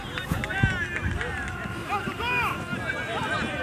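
Players calling and shouting to one another across a soccer field, distant and overlapping, with a single thump about half a second in.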